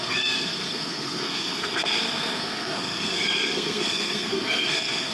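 Baby pig-tailed macaque giving short, high-pitched squeaking calls, repeated every second or so. A single sharp click about one and a half seconds in.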